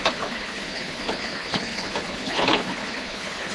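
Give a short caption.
Steady hiss of the forest at dusk.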